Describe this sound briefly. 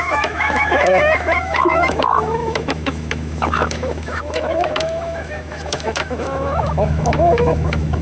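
Backyard hens clucking and murmuring continuously as they feed, with many sharp taps of beaks pecking feed from a plastic tray.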